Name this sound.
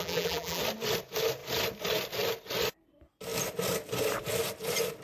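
peanut sheller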